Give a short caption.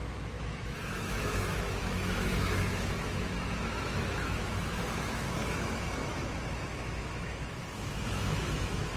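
Steady low hum of kitchen machinery.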